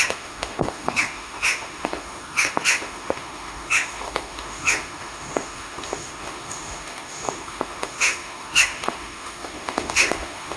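Birds calling outdoors: scattered short, harsh calls repeat throughout, and a run of four high thin notes comes in the middle. A single sharp tap sounds about half a second in.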